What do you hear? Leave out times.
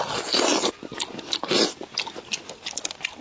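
Close-miked eating of stir-fried clams: chewing and wet smacking with many short, sharp clicks as the clam meat is taken from the shells.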